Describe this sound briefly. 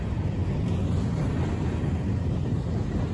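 Freight cars of a manifest train rolling past at close range: a tank car and covered hoppers, their steel wheels on the rails making a steady, loud low rumble.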